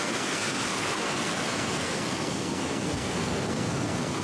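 Ocean surf: waves breaking and the foamy wash rushing through shallow water, a little louder in the first second or so.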